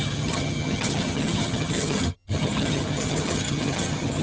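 Metre-gauge passenger coaches rolling past close by: a steady rumble of wheels on rail with sharp clacks as the wheels cross the rail joints. The sound cuts out for an instant about halfway.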